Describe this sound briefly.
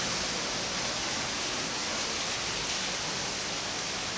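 Heavy rain: a steady, even hiss of downpour that slowly fades.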